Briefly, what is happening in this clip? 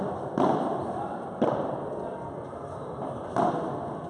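Padel rally.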